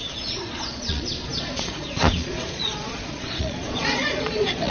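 Small birds chirping repeatedly in the background, with one sharp knock about two seconds in.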